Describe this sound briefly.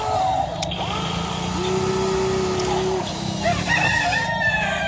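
Electric motors of a toy RC excavator whining in short runs that rise, hold and fall away as the arm and tracks move.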